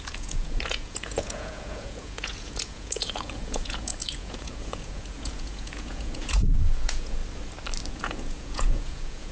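Fingers handling sauce-coated seafood-boil food in a glass bowl: many small sticky, wet clicks and squelches, with one heavier thud about six and a half seconds in.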